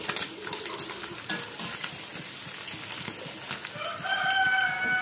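Small salted fish frying in oil in a wok, a steady crackling sizzle as they are stirred with a slotted spatula. About four seconds in, a rooster crows, one long held call.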